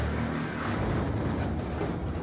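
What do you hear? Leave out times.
Reciprocating saw (Sawzall) cutting down through the sheet-steel side of a pickup truck bed. It runs steadily.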